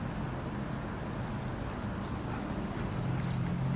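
Light metallic clinks of a dog's collar and leash hardware as a German Shepherd is held by the collar, a few around two seconds in and the loudest about three and a half seconds in, over a steady low hum.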